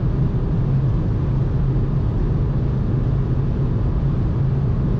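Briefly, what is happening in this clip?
2010 Škoda Octavia's 1.9 TDI four-cylinder pumpe-düse turbo diesel driving at a steady speed: a constant engine drone with road and wind noise, the revs holding without change.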